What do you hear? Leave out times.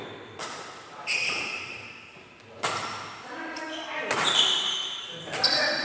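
Badminton doubles rally echoing in a large hall.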